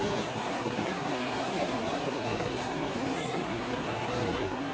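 New York City subway train running steadily, heard from inside the car: a continuous rumble of wheels on rail with some clacking over the track.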